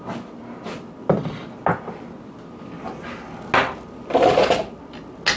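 Ceramic serving bowls set down on a wooden cutting board: a few sharp knocks spread through the stretch, the loudest nearly four seconds in, followed by a brief scrape as the bowls are shifted into place.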